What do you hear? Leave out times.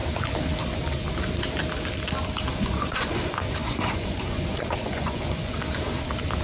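A Shiba Inu gnawing and licking a corn cob.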